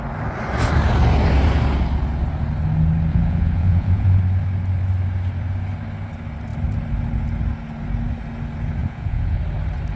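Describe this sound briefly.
Diesel engine of a Magni rotating telehandler running the boom and Woodcracker tree shear.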